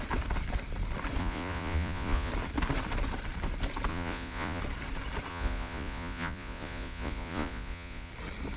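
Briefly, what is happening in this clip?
Mountain bike riding down a dirt forest trail: tyres rolling over dirt, roots and leaves with constant clatter and knocks from the bike over the bumps, and a steady low rumble of wind on the microphone.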